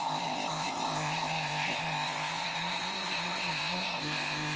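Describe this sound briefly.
Chainsaw.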